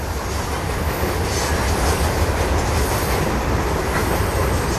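Freight train's covered hoppers and tank cars rolling past on a curve: a steady rumble of steel wheels on the rails.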